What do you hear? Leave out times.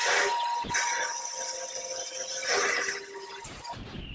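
Wood lathe spinning a top blank while a large parting tool cuts into it, removing bulk.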